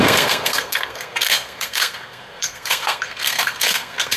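Rapid metallic clicks and clacks of pump-action shotguns being reloaded by hand with dummy rounds: shells pulled from side saddles, pushed into the action and the slides worked. A single sharp loud crack opens it.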